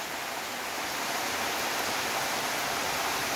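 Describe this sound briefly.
Steady rain falling on foliage and wet ground, an even hiss.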